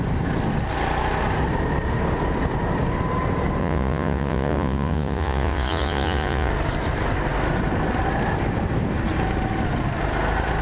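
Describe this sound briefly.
Go-kart engine heard from onboard, its pitch rising on the straights and falling off into the corners, over a heavy low rumble.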